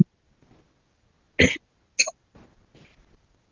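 A person coughing twice, two short coughs about half a second apart, less than one and a half seconds in.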